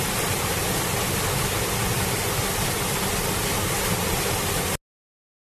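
A steady, loud rushing noise that cuts off abruptly about four and a half seconds in.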